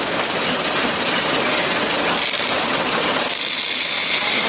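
1920s chaff cutter running, chopping hay into chaff: a loud, steady, rapid mechanical clatter. About three and a half seconds in, the sound shifts higher.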